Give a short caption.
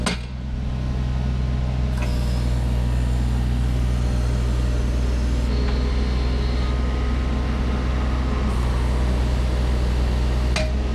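Kubota U27-4 mini excavator's diesel engine running steadily while the hydraulic arm and clamp bucket are worked. Occasional sharp knocks ring out over the engine.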